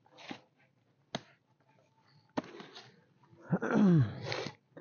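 A few sharp chops of a machete blade striking the ground and undergrowth. About four seconds in, a loud cry sweeping steeply down in pitch, followed by a shorter one.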